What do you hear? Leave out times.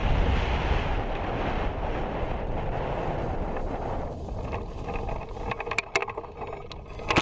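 Wind rushing and buffeting on the microphone of a camera mounted on a hang glider's wing during a foot-launched takeoff run.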